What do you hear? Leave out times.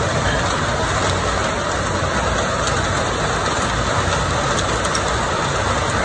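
Steady outdoor background noise, a constant hum and hiss.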